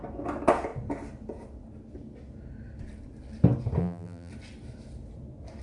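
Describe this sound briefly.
Kitchen tap splashing water into a stainless-steel sink in short bursts.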